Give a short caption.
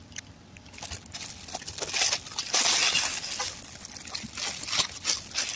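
Thin disposable plastic gloves and Kinder Joy plastic packaging crinkling and rustling in irregular bursts as hands handle an opened egg and its toy, with small plastic clicks between them.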